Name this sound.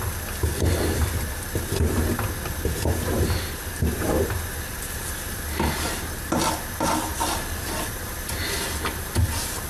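stirring pot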